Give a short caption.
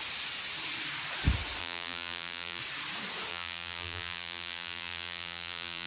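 Steady rush of falling water from a waterfall.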